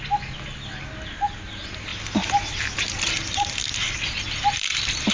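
A bird repeats a short single note about once a second. From about halfway, dry bamboo leaves and stems crackle and rustle as a hand works among bamboo shoots, loudest about four and a half seconds in.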